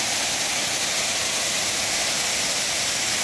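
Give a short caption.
Steady rushing of water.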